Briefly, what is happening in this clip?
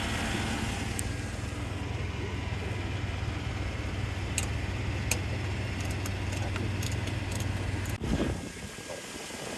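Steady low hum of a rooftop HVAC unit's machinery running, with a few light clicks from panel and filter handling.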